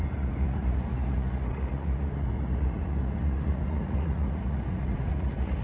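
Steady low outdoor rumble of background noise, with a faint hum near the middle.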